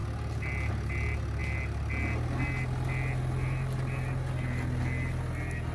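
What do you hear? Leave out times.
JCB 530-110 telehandler's diesel engine running steadily under the bale work.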